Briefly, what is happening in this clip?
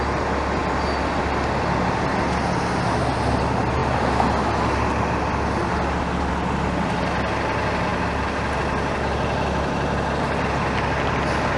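City transit buses idling and moving off at an intersection: a steady low diesel engine drone over general road noise.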